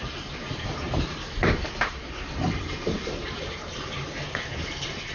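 Water running steadily from a tap left on, filling a bath. Two sharp knocks about one and a half seconds in, and a smaller click later.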